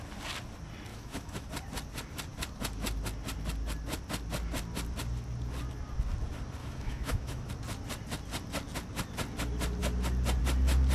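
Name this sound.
winnowing tray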